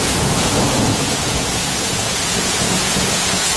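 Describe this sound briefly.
Heavy thunderstorm downpour: a dense, steady roar of rain loud enough to drown out a running camp stove.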